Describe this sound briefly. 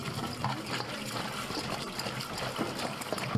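Tap water running onto peeled pointed gourds in a stainless-steel colander as hands rub and turn them, with scattered knocks and clinks of the gourds against the steel.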